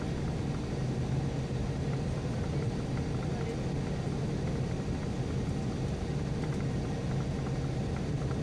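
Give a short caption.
Steady low rumble of an Embraer E175 regional jet, heard from inside the cabin while the aircraft is on the ground after landing.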